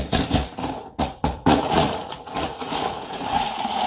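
Ice cubes being stirred with a long stirrer in iced coffee in a glass mason jar. The ice clinks and knocks against the glass in quick separate strikes, then about two seconds in the stirring speeds up into a continuous rattling swirl.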